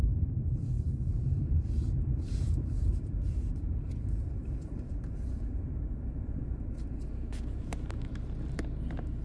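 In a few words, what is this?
car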